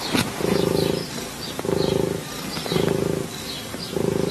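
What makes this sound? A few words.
cat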